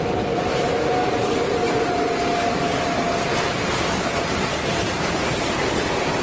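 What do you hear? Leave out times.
Freight train rolling past close by: a steady rumble and rattle of wagon wheels on the rails.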